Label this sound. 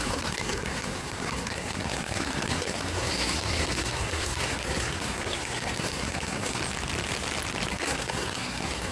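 rain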